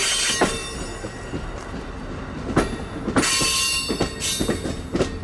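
Amtrak Silver Star passenger cars rolling past, the last being a Viewliner baggage car. The wheels click over rail joints and give a high-pitched squeal near the start and again about three and a half seconds in.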